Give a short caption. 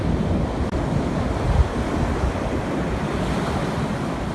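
Ocean surf breaking and washing up a sandy beach in a steady wash of noise, with wind rumbling on the microphone.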